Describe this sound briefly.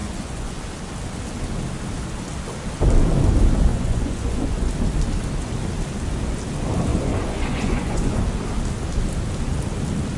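Steady rain with thunder rumbling several times.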